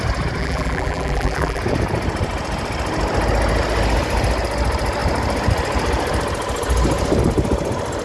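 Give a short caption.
Yamaha YS125's single-cylinder four-stroke engine idling steadily, with a few short clicks.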